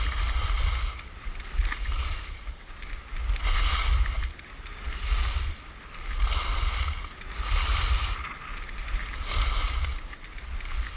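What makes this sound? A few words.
skis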